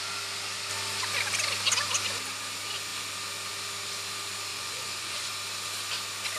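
Steady hum and hiss of a metal laser melting machine at work, with short spells of faint crackling ticks about half a second in and again near the end.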